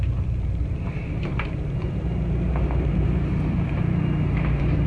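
Steady low mechanical hum of the cruise ship's machinery, with a few faint clicks and knocks.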